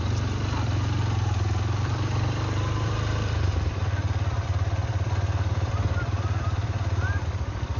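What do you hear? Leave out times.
Motorcycle engine running steadily at low speed, heard from on the bike as it rides along a rough dirt track.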